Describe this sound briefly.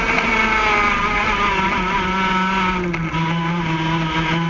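Racing kart engine heard up close from on board, its pitch climbing steadily as the kart accelerates and falling sharply each time the driver lifts for a corner, several times over.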